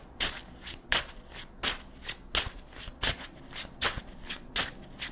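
A deck of tarot cards being shuffled by hand: a steady run of short card slaps, about two a second.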